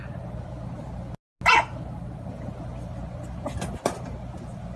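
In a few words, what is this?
puppy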